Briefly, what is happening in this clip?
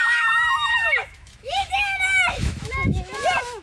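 Children shrieking and squealing in short, high-pitched calls.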